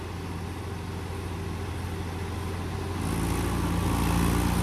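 Small tractor diesel engines running steadily, then pushed harder and louder about three seconds in as a Mahindra 265 DI strains with its rear wheel sunk in deep mud.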